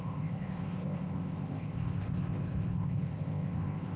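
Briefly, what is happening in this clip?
Hitachi hydraulic excavator's diesel engine running under load while the bucket digs overburden, heard from inside the operator's cab.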